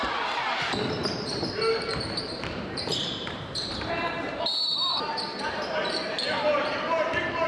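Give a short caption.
Indoor basketball game sound in a gym: spectators' voices and calls, and a basketball bouncing on the hardwood court. The sound breaks off and changes abruptly several times as one game clip cuts to the next.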